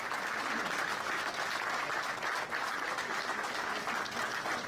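Crowd applauding, many hands clapping in a steady, dense patter.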